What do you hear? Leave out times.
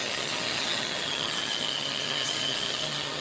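Hydraulic pump and electric motor of a 400-ton Williams & White bulldozer press running steadily.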